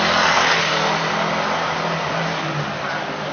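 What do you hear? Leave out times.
Street traffic noise: a motor vehicle passes.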